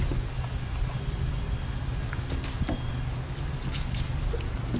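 Low steady rumble with a handful of sharp clicks and light knocks from fishing tackle being handled on the boat deck.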